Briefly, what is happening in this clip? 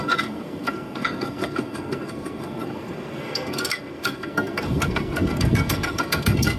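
Metal clinks and knocks as a steel brake caliper bracket is lined up on a new rotor and its bolts are started.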